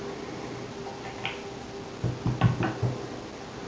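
A vertical foregrip clicking and knocking against an M4 replica's Picatinny rail as it is slid into position: one light click about one and a half seconds in, then a short cluster of knocks over the following second.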